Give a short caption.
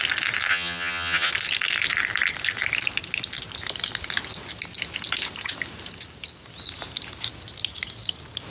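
An egg frying in a small metal pan on a can stove, sizzling with many small pops.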